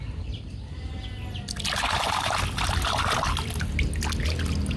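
Water splashing and sloshing as a small plastic toy is dunked and swished by hand in shallow muddy water, starting about two seconds in and loudest just after it starts.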